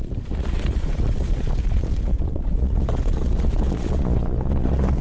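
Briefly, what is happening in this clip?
Wind rushing hard over a pole-held action camera's microphone during a downhill ski run, mixed with the scrape of skis on packed snow.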